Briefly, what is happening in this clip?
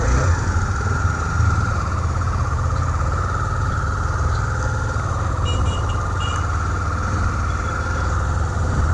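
Motorcycle engine running.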